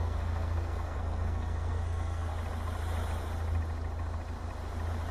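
A boat's engine running steadily with a constant low hum, over the hiss of water moving past the hull.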